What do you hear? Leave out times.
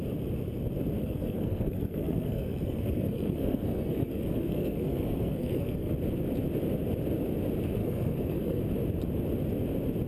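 Steady, loud wind rush buffeting a GoPro's microphone as a Brompton folding bike coasts fast downhill.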